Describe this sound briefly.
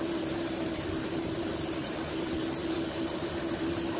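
Gravity-feed air spray gun hissing steadily as it sprays finish onto bare pine.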